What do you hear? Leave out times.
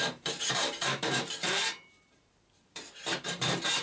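Hacksaw cutting through the thin sheet-metal R2-D2 dome.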